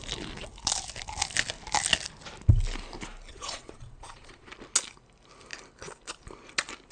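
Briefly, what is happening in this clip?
Crispy fried chicken being crunched and chewed in the mouth.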